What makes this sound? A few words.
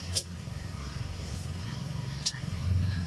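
vehicle engine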